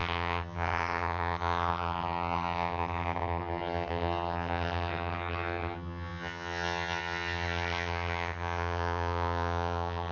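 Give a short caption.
V8 engines of swapped off-road Jeeps under hard throttle in snow, held at steady revs for long stretches.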